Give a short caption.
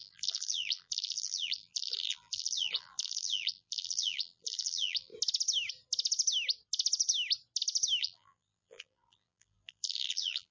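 Cigun (ciblek gunung, a prinia) calling non-stop.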